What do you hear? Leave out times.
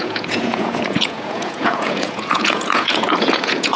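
Crunchy chewing and biting of julienned bell pepper and carrot strips, with many sharp crunches close together.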